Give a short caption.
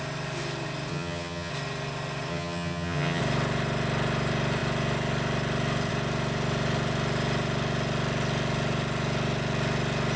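A small engine running steadily.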